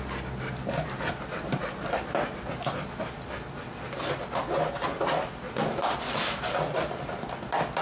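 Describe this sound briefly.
Dogs moving about and playing on a hard tiled floor: panting.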